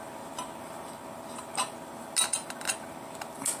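A quiet stretch, then several sharp clicks and clinks from a stainless-steel travel tumbler with a plastic lid being handled and set down after a drink, the loudest about two and a half seconds in.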